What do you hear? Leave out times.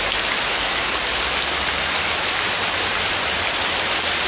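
Steady rain: an even hiss with a fine patter of many small drops.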